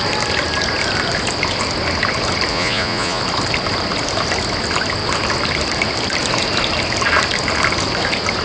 Green House Hostel, Puli Township - Early morning
Frog calls, Small ecological pool, Early morning, Chicken sounds
Zoom H2n MS+XY
Puli Township, Nantou County, Taiwan